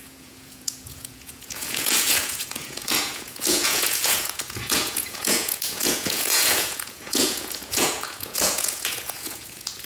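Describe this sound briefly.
Hands squishing, stretching and poking thick white slime mixed with small coloured beads, making a string of sharp crackling clicks and squelches.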